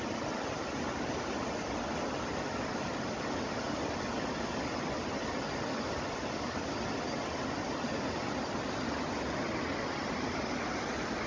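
Steady rush of the River Avon pouring over the horseshoe-shaped Pulteney Weir, a constant loud roar of falling water.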